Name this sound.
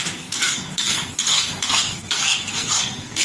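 stirring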